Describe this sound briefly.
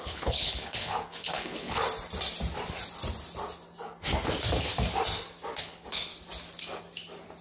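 A young dog playing tug-of-war over a fabric ring toy, making dog noises amid irregular scuffles and knocks, with louder bursts now and then.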